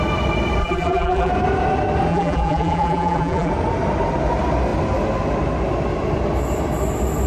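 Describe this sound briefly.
Sydney Trains Waratah double-deck electric train pulling out of an underground platform. Its traction motor whine rises in pitch as it gathers speed, over a steady rumble of wheels on rail.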